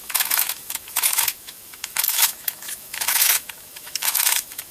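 Plastic Crazy 3x3x3 Plus Venus twisty-puzzle cube being turned face by face, each turn a short clicking rattle of the layers sliding, about one a second, as a sequence of moves is worked through.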